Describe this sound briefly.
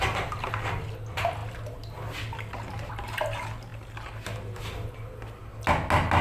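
A metal spoon scraping and pressing lemon pulp through a plastic strainer, with juice dripping and trickling into the tub below.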